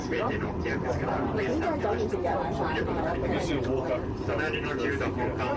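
Several people talking at once, overlapping chatter throughout, over a steady low rumble inside a moving ropeway cabin.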